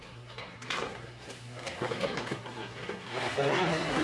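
Cardboard box being opened by hand, with a few short clicks and rustles of the flaps, then a louder scraping rustle near the end as the tripod in its fabric carry bag slides out of the box.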